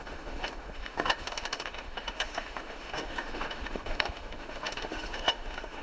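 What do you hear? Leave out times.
Raleigh Ascent mountain bike rattling and clattering as it rolls over a rough dirt track, with irregular knocks from bumps.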